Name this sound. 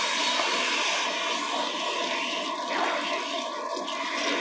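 shower head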